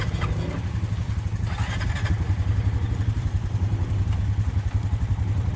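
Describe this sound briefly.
ATV engine running as it is ridden, steady for most of the stretch.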